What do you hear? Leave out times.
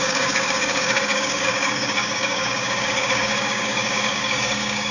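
Omega Stubby 750 wood lathe running while a turning tool cuts a spinning hardwood hammer-handle blank: a steady motor whine with a hiss of cutting.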